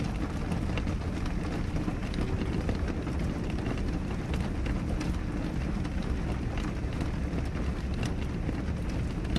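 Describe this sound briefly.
Steady rain falling on a window pane: an even, dense rush with a deep rumble underneath and many scattered sharp ticks of drops hitting the glass.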